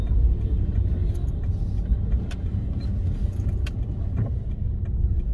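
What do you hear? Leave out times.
Low, steady rumble of a car's engine and tyres heard from inside the cabin while driving slowly.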